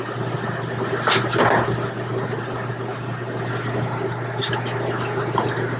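Steady hum of a walk-in freezer's refrigeration unit, with a few knocks and scrapes of cardboard boxes being handled on wire shelving, the loudest about one and a half seconds in.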